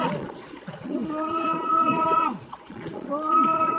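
Several men shouting and calling out with short falling cries while wading and splashing through shallow water. Twice, a long steady pitched tone is held for about a second and a half over the shouts.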